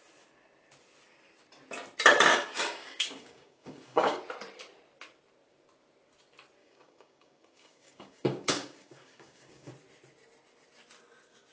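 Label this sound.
water tap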